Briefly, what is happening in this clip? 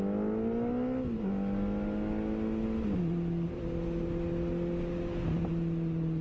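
Sport motorcycle engine accelerating hard.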